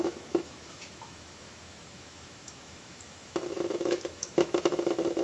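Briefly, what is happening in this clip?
Thin trickle of tap water splashing into a stainless steel sink, ringing faintly and coming and going, with small clicks of a cat lapping the water.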